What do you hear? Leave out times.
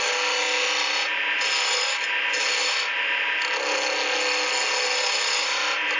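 Wood lathe spinning a bocote pen blank.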